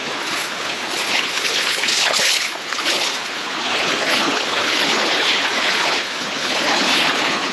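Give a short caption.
Small waves washing in shallow sea water at the shoreline.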